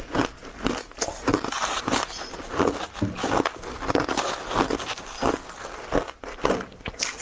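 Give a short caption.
Crushed ice being bitten and chewed close to a lapel microphone: a continuous run of rapid, loud crunches and crackles.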